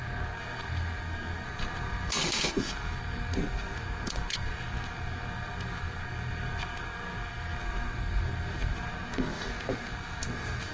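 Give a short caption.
A few sharp clicks of a computer keyboard and mouse.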